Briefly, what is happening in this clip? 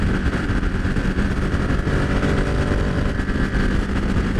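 Ducati 899 Panigale's L-twin engine running at highway speed, with wind rushing past.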